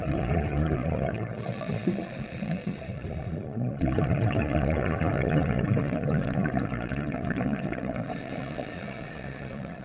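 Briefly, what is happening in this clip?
Scuba diver breathing through a regulator underwater.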